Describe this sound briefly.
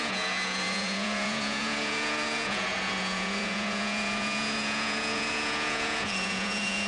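Porsche 911 GT3 R's flat-six racing engine heard onboard.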